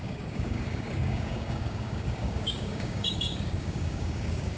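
City road traffic: a steady low rumble of passing cars and motorbikes, with a few short high chirps about halfway through.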